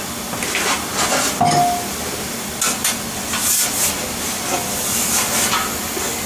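Scattered light clicks and clinks of small hard objects being handled, one of them ringing briefly about one and a half seconds in.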